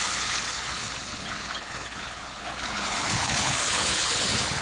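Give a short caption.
Cars driving past on a wet road, their tyres hissing on the wet pavement.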